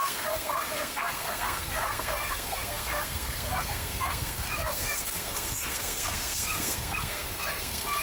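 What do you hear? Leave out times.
A pack of hare hounds giving tongue on the trail, faint, in quick overlapping yelps.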